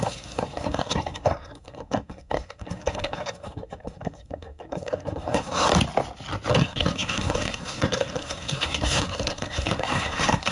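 A cardboard trading-card box being opened by hand, with the rustle and crinkle of paper, cardboard and foil wrappers in many short crackles. There is one sharp, loud tear or snap about five and a half seconds in, as the box flap is pulled open.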